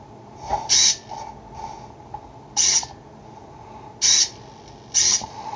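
Small hobby servo in a homemade wooden combination-lock mechanism whirring in four short bursts as it drives the lock's levers.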